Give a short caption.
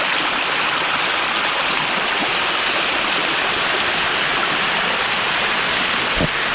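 Clear forest stream running steadily over rocks.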